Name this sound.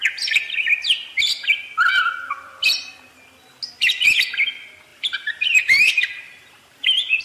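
budgerigar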